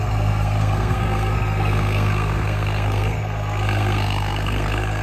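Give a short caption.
Swaraj 855 FE 4WD tractor's three-cylinder diesel engine working hard, hauling a fully loaded trolley over soft ground.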